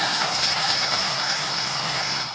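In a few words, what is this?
vehicle engine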